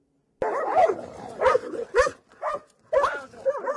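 A dog barking repeatedly, about two barks a second, starting suddenly about half a second in.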